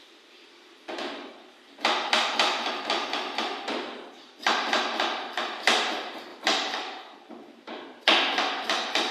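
Knife chopping on a cutting board: runs of quick strikes, about five or six a second, broken by short pauses.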